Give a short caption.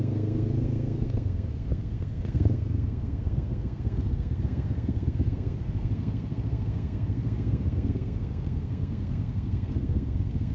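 Motorcycle engines running in a slow group ride, heard from on board one of the bikes, with a steady low drone and engine notes that rise and fall with the throttle.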